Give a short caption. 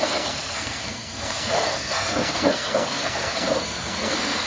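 High-pressure washer jet spraying water against a truck's cab and trailer: a steady, loud hiss with small irregular spatters as the spray moves over the metal.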